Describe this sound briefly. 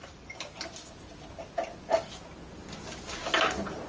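Light metallic clicks and taps of a Mountfield RV150 carburetor and its throttle linkage springs being worked back onto the engine by hand.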